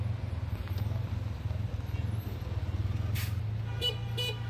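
Auto-rickshaw engine running with a steady low drone, a brief hiss about three seconds in, and two quick horn beeps near the end.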